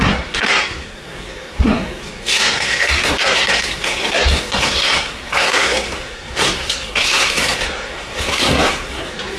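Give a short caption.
A knife and watermelon knocking on a wooden cutting board, a few sharp knocks.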